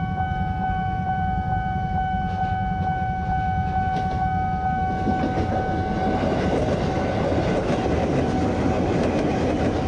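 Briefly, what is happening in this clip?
A KRL Commuter Line electric train passes over a level crossing.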